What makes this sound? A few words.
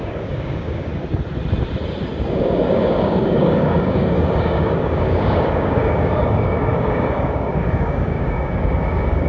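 jet aircraft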